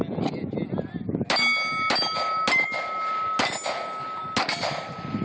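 Five pistol shots in quick succession, each followed by the clang of a round steel plate target being hit. The steel's ringing hangs on as a steady tone after the last shot.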